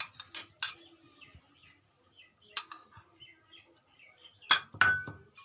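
Spoon clinking against a glass bowl and glass serving dish while fruit cocktail is spooned out: a scattering of sharp, separate clinks, the loudest about five seconds in, one of them ringing briefly.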